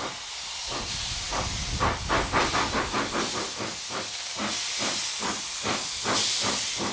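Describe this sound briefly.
Slovenian Railways class 33 (ex-DRB class 52) 2-10-0 steam locomotive starting away, its open cylinder drain cocks hissing steadily.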